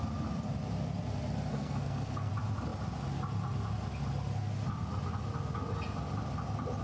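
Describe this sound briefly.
A vehicle engine running steadily under the rolling metal fish float, a continuous loud low rumble with a hum over it.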